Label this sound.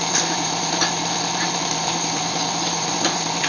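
staple gun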